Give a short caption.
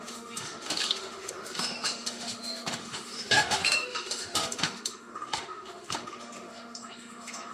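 Dough being kneaded by hand in a stainless steel bowl.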